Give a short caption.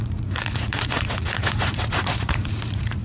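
Hands opening a shipping package: crinkling and tearing of a padded mailer and the paper and plastic wrapping inside, in irregular bursts with a couple of quieter pauses.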